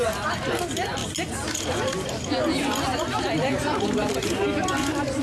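Indistinct chatter of several people talking at once, with no one voice standing out.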